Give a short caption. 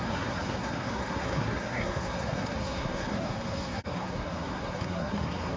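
Steady wind and water noise on an open pier, with a faint steady hum underneath.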